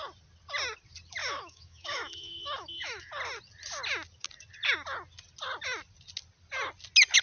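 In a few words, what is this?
francolin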